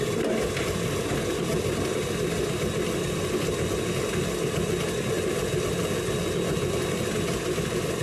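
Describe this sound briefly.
KitchenAid stand mixer running steadily, creaming butter and brown sugar until light and fluffy.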